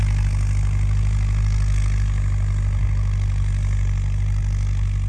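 An engine running steadily at an even idle, loud and unchanging.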